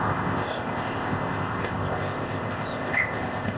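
A German Shepherd barks once, short and sharp, about three seconds in, over a steady outdoor background hiss.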